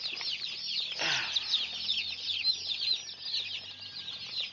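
A brood of four-day-old Rhode Island Red and Black Australorp chicks peeping non-stop: many short, high, falling cheeps overlapping into one continuous chorus.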